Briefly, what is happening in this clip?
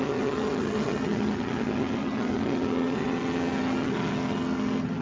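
Corvette C6.R race car's V8 engine heard from inside the cockpit under hard acceleration.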